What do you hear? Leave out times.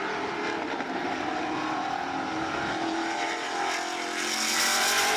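Saleen S7-R GT1 race car's 7-litre Ford V8 running hard on track, its pitch rising and falling again and again as it revs up and changes gear.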